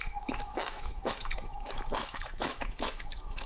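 Close-miked eating of enoki mushrooms in spicy broth: wet chewing and sharp mouth smacks, several a second.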